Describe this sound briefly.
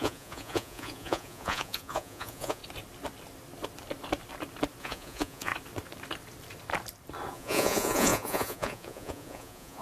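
Close-miked eating of spicy seafood noodle soup: steady chewing with wet mouth clicks.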